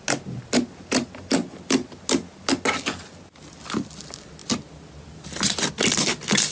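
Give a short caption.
Hands squeezing and poking slime, making a rapid string of sticky clicks and pops.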